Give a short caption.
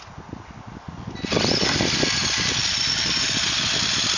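Radio-controlled snow-plow truck running, its motor and gears whining steadily, with short pauses several times as the throttle is let off.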